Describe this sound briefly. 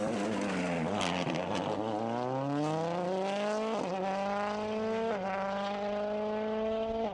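Rally car engines at full race pace, the pitch falling and rising as a car brakes and accelerates.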